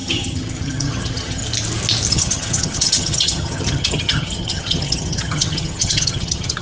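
Water running from a tap and splashing, with many irregular sharp drips and splashes over a steady hiss.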